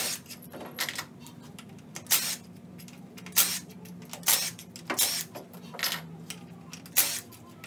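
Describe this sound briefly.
Irregular sharp metallic clicks and clinks of bolts and a cordless tool being handled as the valve body bolts of a JF011E CVT transmission are taken out.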